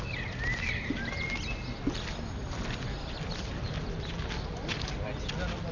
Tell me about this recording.
On the footpath by the Landwehrkanal. Recorded with Shure VP88 stereo microphone. Walkers, joggers, cyclists, birds. Distant traffic.